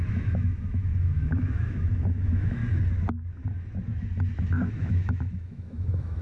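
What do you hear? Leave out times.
Small boat's outboard motor running with a steady low hum, with water splashing and slapping against the hull and wind on the microphone.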